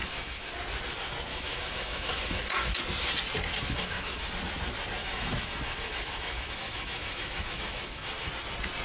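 Steady hiss of static or noise throughout, broken by two sharp clicks close together about two and a half seconds in and a few fainter ticks.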